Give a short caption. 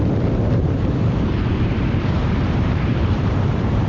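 Loud, steady wind rush on the microphone of a Honda CB500X motorcycle under way, with its parallel-twin engine running underneath.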